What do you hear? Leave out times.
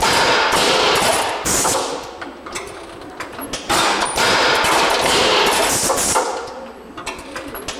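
A shop machine with roller bars running through a repeating cycle.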